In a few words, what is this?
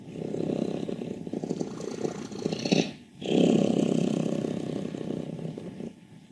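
cat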